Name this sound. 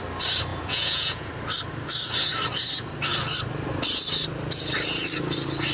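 insects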